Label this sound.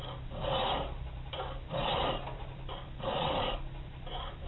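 file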